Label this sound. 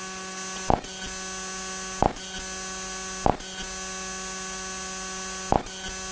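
electrical hum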